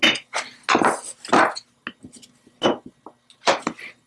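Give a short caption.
Steel chisel and pick scraping and clicking on the cast-iron body of an antique belt lacer, in short irregular strokes with gaps between them.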